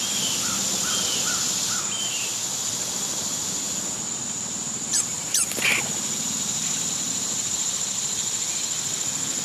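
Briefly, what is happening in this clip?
Steady high-pitched insect chorus.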